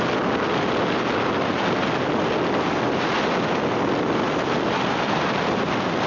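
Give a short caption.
Steady wind rush on a helmet-mounted microphone mixed with road noise from a scooter cruising at a constant speed, with a few brief swells of hiss.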